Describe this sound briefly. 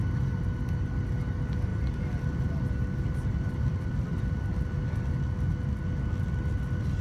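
Cabin noise inside a Boeing 737-800 on final approach: a steady low rumble of its CFM56 turbofans and the airflow past the fuselage, with a faint steady whine over it.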